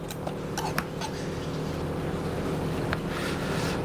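Steady mechanical hum of commercial kitchen equipment, made of several low level tones, growing slightly louder. A few faint clicks of a knife against a plastic cutting board in the first second and once more near the end.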